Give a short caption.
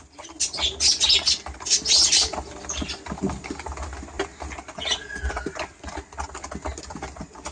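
Domestic pigeons in a coop.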